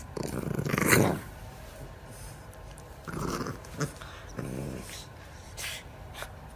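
English Bulldog puppy play-growling and grunting in three short bouts, the loudest and highest-rising about half a second in, while mouthing its paw; a few short sharp snuffles or clicks follow.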